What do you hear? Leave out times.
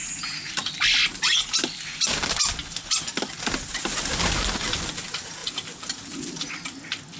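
European starlings squabbling at hanging feeders: wing flutters and sharp clicks of feet and beaks on the feeders.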